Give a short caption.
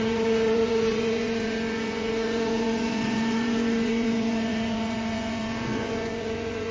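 The hydraulic power unit of a waste-paper baler, an electric motor driving the hydraulic pump, running with a steady, even hum-whine on two pitches.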